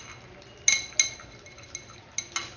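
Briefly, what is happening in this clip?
Dog eating from a ceramic bowl.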